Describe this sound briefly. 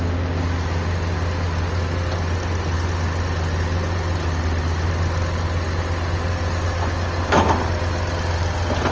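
Heavy diesel engines of trucks and a crawler excavator idling steadily with a deep, even note.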